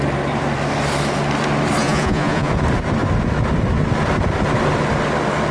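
Duracraft electric fan running: a steady motor hum under a rush of air. Irregular low rumbling comes in about midway and fades out again, with a click right at the start.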